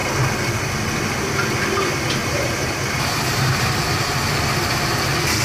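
Onion and tomato masala softly simmering and sizzling in a frying pan under a glass lid, a faint steady hiss that grows a little louder near the end.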